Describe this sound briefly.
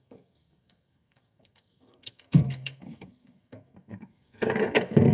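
Hands working pliers on the wiring of a refrigerator's temperature sensor.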